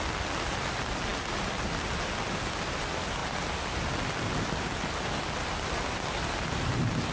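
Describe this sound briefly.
Heavy rain falling steadily on banana leaves and palm fronds, a dense, even hiss.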